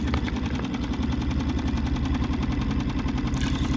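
Small 3.5-horsepower Mercury outboard motor running steadily at low trolling speed, a fast, even putter.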